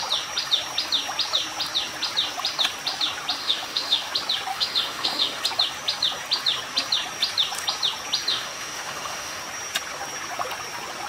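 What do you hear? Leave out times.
Outdoor creekside ambience: a steady high insect drone over the faint hiss of a stream.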